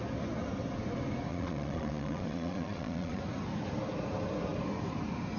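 Steady roar of a gas burner under a large wok, with hot oil sizzling around whole fish deep-frying in it.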